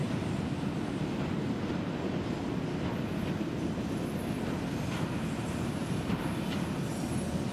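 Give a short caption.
Freight train of autorack cars rolling on the rails: a steady rumble with faint high-pitched wheel squeal.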